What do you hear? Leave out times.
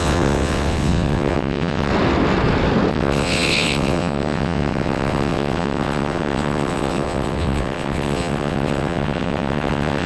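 Wind buffeting the microphone over surf, with the mechanical clicking and whirring of a large saltwater spinning reel.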